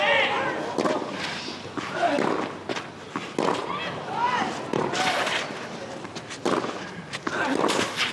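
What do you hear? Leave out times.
Tennis rally on clay.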